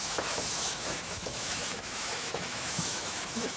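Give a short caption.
An eraser wiping chalk off a blackboard in repeated rubbing strokes.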